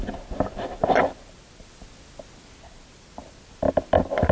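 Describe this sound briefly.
Irregular clicks, scrapes and muffled water noise picked up by a camera submerged in a shallow pond. Scattered ticks and short swishes come first.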